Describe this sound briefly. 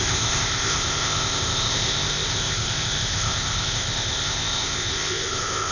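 Milk-house equipment by a bulk milk tank running steadily: a mechanical hum with a high, steady whine.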